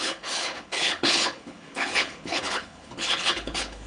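Felt-tip marker writing on paper: a quick run of short scratchy strokes as letters are drawn, stopping a little before the end.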